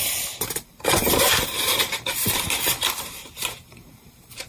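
Hands rustling and crinkling a small packaging bag as it is torn open, in bursts over the first few seconds, followed by a couple of faint clicks near the end.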